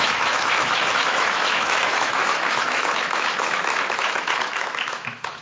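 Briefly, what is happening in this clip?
Audience applauding.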